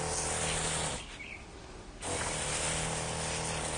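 Battery-powered pesticide sprayer's electric pump humming steadily while its wand hisses out a spray. The pump and spray stop for about a second, a little over a second in, then start again.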